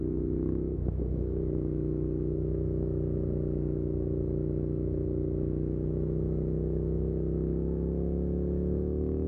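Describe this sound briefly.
Ducati Scrambler's L-twin engine running at cruising speed from the rider's seat. Its note climbs slowly in pitch with three brief dips.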